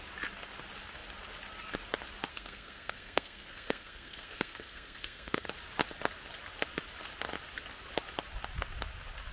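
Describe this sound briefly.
Heavy rain falling steadily, with many sharp, separate drops striking a nearby surface over the hiss.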